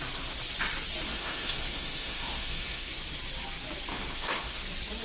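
Thin slices of meat sizzling steadily in melted beef tallow in a sukiyaki pan, with a light click about four and a half seconds in.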